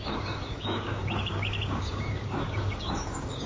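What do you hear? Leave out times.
Birdsong over the repeated clicking of an OO gauge model train's wheels running over the rail joints as the LNER A5 tank locomotive and its coaches pass, with a steady low hum underneath.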